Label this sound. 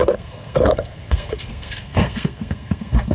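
boat knocks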